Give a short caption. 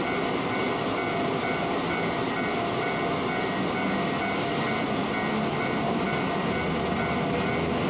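Tobu ED5070-class electric locomotive rolling slowly toward and past.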